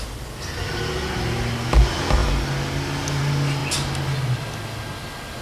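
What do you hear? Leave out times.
A low steady hum.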